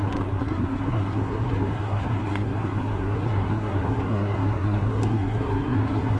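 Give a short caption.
Steady low rumble of wind and road noise on a bicycle-mounted action camera's microphone while riding, with no break or change.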